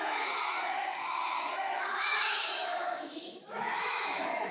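A large group of children shouting together in a chant, with a short break about three and a half seconds in.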